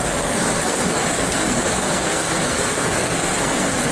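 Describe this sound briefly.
Steady sizzling from a wok of food frying over a wood fire, with scattered small pops and crackles.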